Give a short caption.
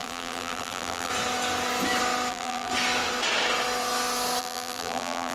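Automatic fly ash brick plant running: a steady machine hum broken by several sharp metallic clanks.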